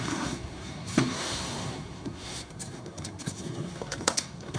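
Cardboard product boxes handled on a wooden worktop: a knock at the start and another about a second in as the boxes are set down, then cardboard sliding and rubbing, with small clicks and taps near the end as the flap of one box is pulled open.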